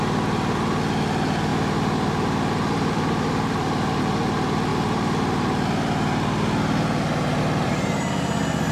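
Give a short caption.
Wood-Mizer LT35HD sawmill's engine running steadily.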